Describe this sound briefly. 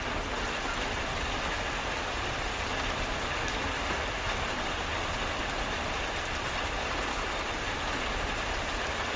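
Steady rain, an even unbroken hiss with a low rumble underneath.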